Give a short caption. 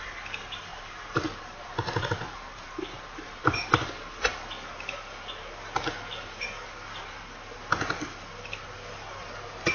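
Scattered clicks from a computer mouse and keyboard: single clicks and a few short quick runs of keystrokes. A low steady electrical hum runs underneath.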